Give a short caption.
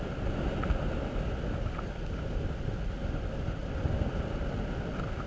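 Strong wind buffeting the microphone over the wash of surf in shallow water.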